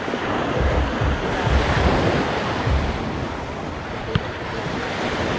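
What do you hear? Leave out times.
Small waves breaking and washing up a sandy beach.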